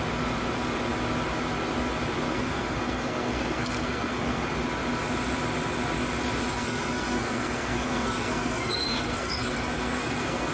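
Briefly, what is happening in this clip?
Steady hum of cleanroom air handling and lab machinery, several even tones held at a constant level.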